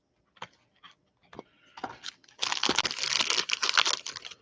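Panini Optic football card pack wrapper being torn open and crinkled: a few light clicks, then about two seconds of dense crackling starting about two and a half seconds in.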